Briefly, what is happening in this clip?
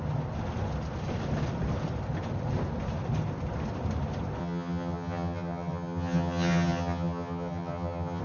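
Scania K 360 IB coach heard from inside the cab while under way: steady rear-engine and road rumble.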